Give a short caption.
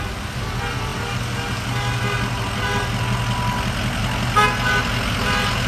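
Car horns honking as a slow line of vehicles drives past, over a steady engine rumble.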